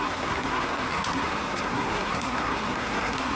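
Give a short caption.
Steady hiss of a Bunsen burner flame.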